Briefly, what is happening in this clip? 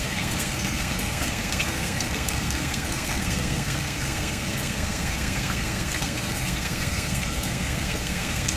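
Steady rain, with scattered sharper drop ticks throughout.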